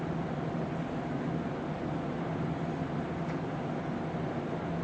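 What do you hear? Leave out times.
Steady room tone: a continuous mechanical hum holding the same pitch, over a hiss, with a few faint ticks.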